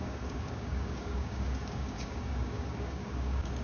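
Steady low rumble from a stove heating cooking oil in a wok, with a few faint small ticks. The oil is still warming up and not yet sizzling.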